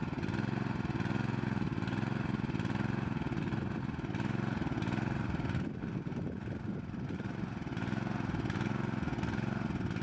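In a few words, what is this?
water pump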